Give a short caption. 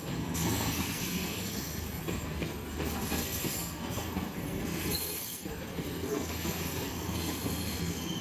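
CrossCountry Voyager diesel multiple unit passing close by, its underfloor diesel engines running.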